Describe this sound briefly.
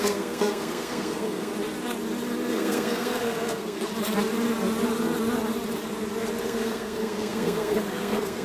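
Many bees buzzing together in a dense, steady hum that wavers slightly in pitch.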